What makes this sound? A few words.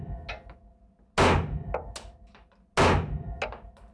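gunshot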